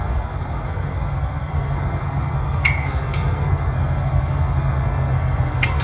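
A few sharp metallic clinks from a chain-link fence gate and its latch being handled, one about two and a half seconds in that rings briefly and two more near the end, over a steady low rumble.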